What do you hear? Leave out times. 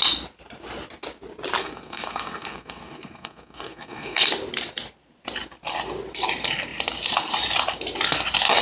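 Loose nail glitter being stirred and tossed by hand in a clear plastic bowl: an irregular gritty rustle and scrape.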